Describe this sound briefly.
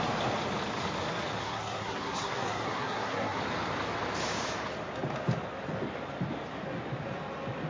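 Coach-station ambience: bus engines running under a steady noise of traffic.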